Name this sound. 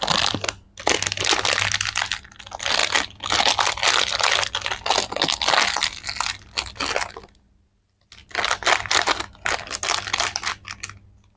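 candy wrapper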